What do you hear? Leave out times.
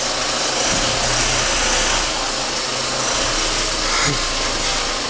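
Citroën Relay HDi diesel van engine idling steadily, with a couple of brief sounds over it.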